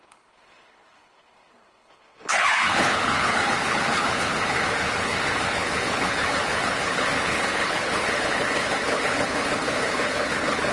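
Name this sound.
motorcycle engine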